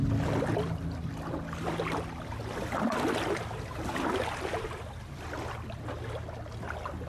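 Small waves lapping softly at the lake's edge, in gentle splashes about a second apart, the clearest about three seconds in.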